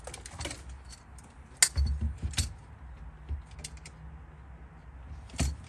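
Handling knocks as a Skar Audio 10-inch subwoofer and a can are shifted and set against the floor of a car trunk. There are a few sharp clicks with dull low thumps, about one and a half seconds in and again near the end.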